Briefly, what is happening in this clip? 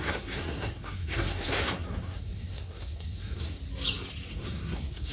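Ankole cow munching fresh-cut grass from a basin.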